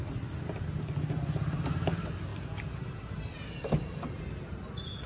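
Steady low rumble with a few light clicks, and one sharp plastic click about three and a half seconds in as a hand works the outer door handle of a Ford Figo.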